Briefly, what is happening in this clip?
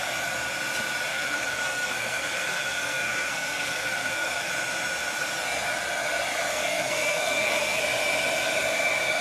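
A craft heat gun switched on and running steadily: a constant rush of blown air with a faint whine. It is drying crackle paint on a glass plate, and the heat makes the finish crack.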